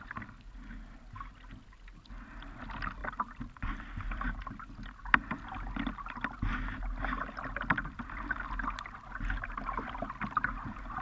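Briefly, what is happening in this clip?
Kayak paddling on calm river water: the paddle blades dipping and pulling.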